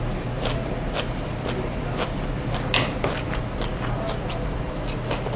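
Close-up chewing and biting of food, with short clicks of metal chopsticks against a plate, over a steady low hum.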